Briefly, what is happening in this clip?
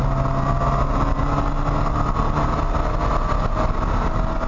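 Porsche 944 Spec race car's four-cylinder engine running hard at a steady speed of about 80 mph, heard from inside the cabin along with road and wind noise.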